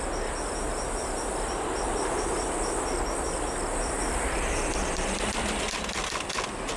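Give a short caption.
Crickets chirping in an even, steady series over a soft background hiss.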